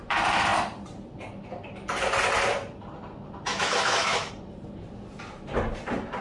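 Clicky vintage mechanical keyboard being typed on in three short fast bursts, then a few separate keypresses near the end.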